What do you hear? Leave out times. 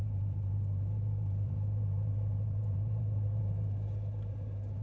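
Engine and road noise of a moving vehicle heard from inside, a steady low drone.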